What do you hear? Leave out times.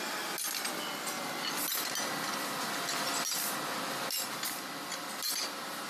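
Short cut lengths of old steel railway rail clanking against each other as they are handled and dropped onto the pile: about a dozen sharp metallic clanks at irregular intervals, each with a brief ring, over steady background noise.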